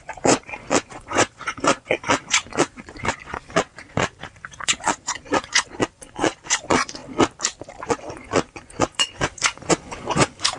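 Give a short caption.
Close-up eating sounds.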